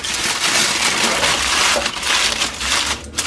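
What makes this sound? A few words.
aluminum foil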